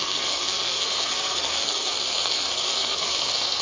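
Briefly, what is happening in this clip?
Handheld power drill running steadily, spinning an attachment that strikes a phone's touchscreen over and over.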